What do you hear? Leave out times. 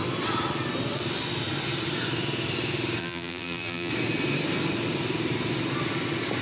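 A steady low engine-like hum.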